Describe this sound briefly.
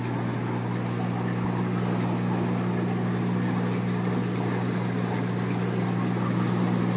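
Aquarium air pump running with a steady low hum, under the fizzing hiss of air-stone bubbles rising through the tank.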